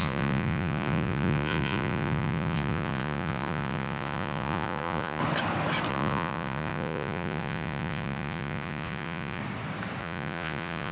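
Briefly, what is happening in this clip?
Road traffic running steadily, swelling as vehicles pass by, with a few short sharp knocks of a large knife striking a wooden chopping block.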